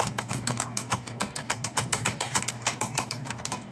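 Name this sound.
keyboard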